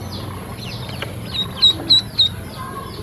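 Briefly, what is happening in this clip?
A group of ducklings peeping almost without pause: many quick, high, short peeps.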